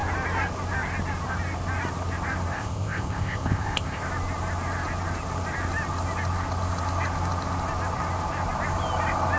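A flock of geese calling, with many short honks overlapping throughout, over a steady low hum. A single sharp click sounds about three and a half seconds in.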